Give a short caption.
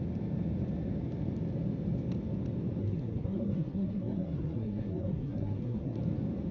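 Airliner cabin noise at a window seat: the steady rush of jet engines and airflow.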